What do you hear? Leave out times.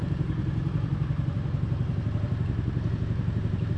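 250 cc Honda motorcycle engine running while riding, with a steady pulsing exhaust note.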